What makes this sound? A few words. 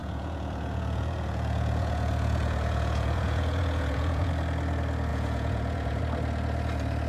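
excavator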